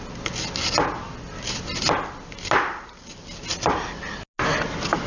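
Cleaver slicing shallots on a wooden cutting board: five sharp knocks of the blade on the board, about a second apart. After a brief gap near the end, lighter and quicker knife taps as the slicing goes on.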